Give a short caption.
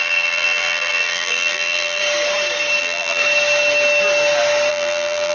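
Laser engraving machine running as it marks a steel gun receiver.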